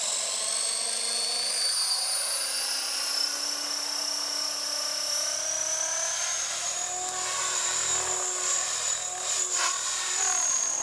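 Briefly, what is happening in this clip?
Electric Align T-Rex RC helicopter fitted with a single rotor blade.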